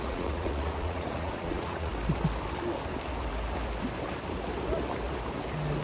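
Steady rush of water gushing from a tubewell outlet pipe into a concrete tank.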